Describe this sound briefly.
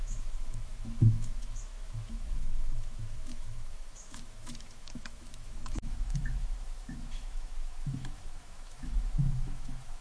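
Downy woodpecker pecking at a hanging log feeder: irregular soft, dull taps on the wood.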